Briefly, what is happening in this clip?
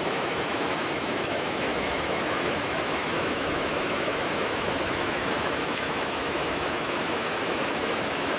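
Steady rush of a stream's inflow pouring into a rock pool, an even hiss of falling and splashing water.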